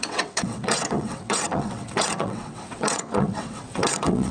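Socket ratchet wrench clicking in uneven strokes as it tightens a battery cable's terminal nut on a power junction block stud.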